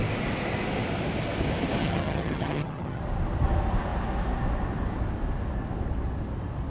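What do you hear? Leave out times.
Street ambience of road traffic passing, with a low rumble of wind on the microphone.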